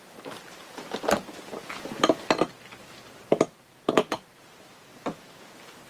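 Metal seal puller clinking and scraping against an outboard lower unit's prop shaft bearing carrier while prying out an old prop shaft seal: a series of irregular sharp clicks.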